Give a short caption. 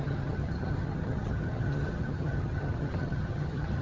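City street ambience: a steady low rumble with a thin, steady high-pitched hum running through it.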